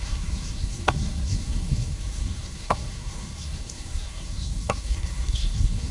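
Outdoor ambience of wind rumbling on the microphone, with small birds chirping faintly throughout and a few brief, sharper calls spaced a second or two apart.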